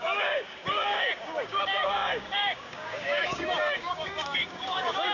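Men's voices calling out in short phrases on the football pitch, one after another throughout.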